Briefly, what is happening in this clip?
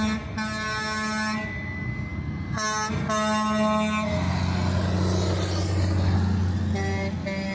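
Trucks' air horns blowing in repeated blasts, several horns sounding together, over the steady rumble of diesel engines.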